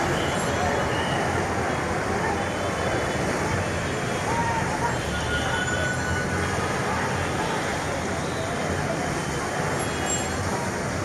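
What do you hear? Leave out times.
Dense city road traffic heard from above: a steady rush of engines and tyres.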